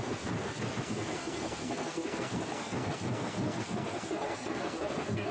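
A street drum troupe playing a fast, dense rhythm on stick-beaten drums, with hand cymbals clashing throughout, loud and without a break.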